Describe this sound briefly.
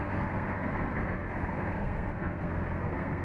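Motorcycle engine running steadily while riding, its note rising and falling a little, over a low rumble of road and wind noise.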